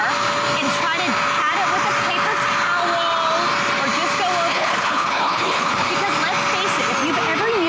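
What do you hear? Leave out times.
Bissell Spot Clean Pro portable carpet deep cleaner running with a steady motor whine and suction hiss as its hand tool scrubs a spill out of the carpet.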